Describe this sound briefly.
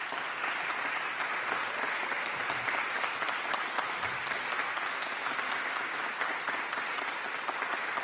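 Audience applauding: a room full of people clapping steadily. It begins right as the speech ends and keeps up at an even level.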